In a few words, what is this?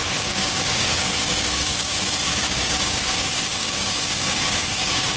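lathe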